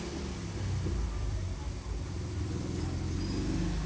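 A steady low rumble, growing stronger about a second in.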